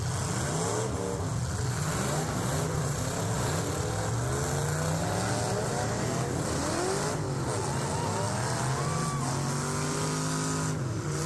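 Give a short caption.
Several demolition derby cars running hard together, their engines revving up and down over and over in overlapping rising and falling pitches, with a few sharp knocks.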